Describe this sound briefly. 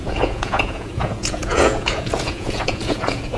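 Close-miked eating: a man chewing and biting mouthfuls of rice and curry eaten by hand, with crunches and many short sharp mouth clicks.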